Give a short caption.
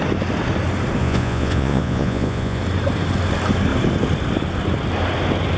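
Steady wind noise buffeting the microphone, with a constant low rumble underneath.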